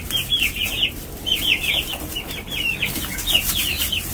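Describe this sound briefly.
Young chickens (chicks) peeping.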